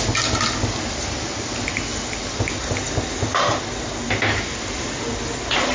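Tempering seeds (mustard seeds, cumin, urad and chana dal) sizzling faintly in hot oil in a nonstick kadai, with scattered sharp pops, the loudest about three seconds in.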